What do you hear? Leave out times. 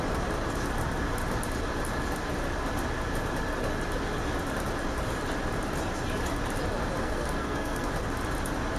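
JR Central 117 series electric train running along the line, heard from the driver's cab: a steady rumble of wheels on rail, a faint steady whine, and occasional light clicks.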